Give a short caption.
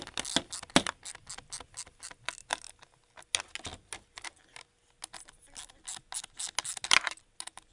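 Hand ratchet with a hex socket clicking in runs of rapid clicks with short pauses as screws are driven directly into a plastic accessory mount.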